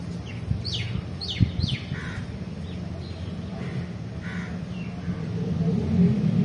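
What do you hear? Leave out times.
Birds calling and chirping, many short high calls scattered throughout.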